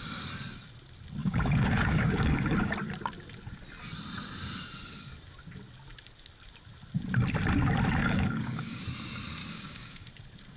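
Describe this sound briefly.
A diver breathing through a scuba regulator underwater.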